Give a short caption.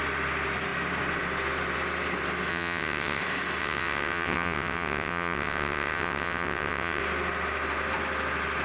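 Excavator's diesel engine running steadily, heard from inside the cab as the arm and bucket dig, with a few faint knocks along the way.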